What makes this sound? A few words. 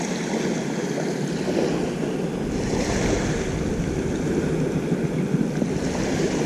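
surf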